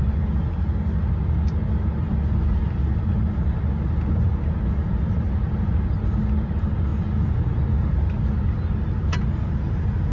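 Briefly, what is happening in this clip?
Steady road and engine rumble of a moving car, heard from inside the cabin.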